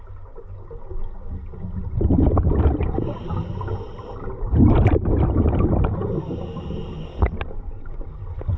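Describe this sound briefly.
Scuba diver breathing through a regulator underwater.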